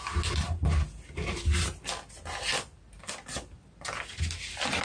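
Sheet of origami paper being folded and creased by hand: short papery rustles and rubs as fingers press along the fold, with a brief pause about three seconds in.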